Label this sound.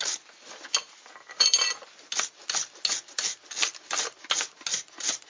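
wire brush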